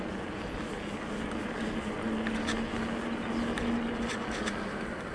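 Rockrider E-ST 900 electric mountain bike being ridden on a trail: a steady rush of rolling noise with a steady hum from the bike's motor that swells in the middle and fades near the end, and a few scattered clicks.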